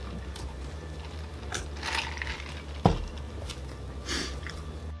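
Light clicks and rustles of fast-food packaging and a plastic cup handled on a tabletop, with one sharper knock about two and a half seconds in.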